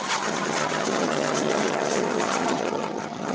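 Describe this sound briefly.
Dassault Rafale fighter jet flying past in a display, a rushing jet-engine roar that eases off gradually as it draws away.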